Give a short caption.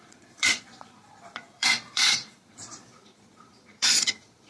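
Metal spoon scraping and clinking against the side of a bowl as a chopped vegetable salad is tossed: about fourteen irregular strokes.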